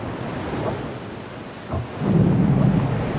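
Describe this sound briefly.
Steady rush of wind and sea waves.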